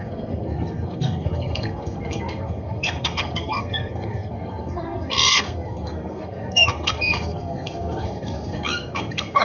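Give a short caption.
Blue-naped and racket-tailed parrots calling.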